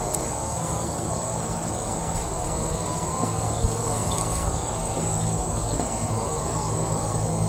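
Crickets chirring steadily in a high, unbroken trill, over a low steady hum. A few faint soft knocks come about halfway through as a garden fork goes into the soil.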